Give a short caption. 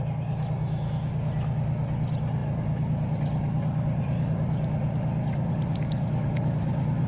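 Low, steady drone of a distant 2TE10 diesel locomotive's two-stroke engines, slowly growing louder as it approaches. Scattered short high chirps sound over it.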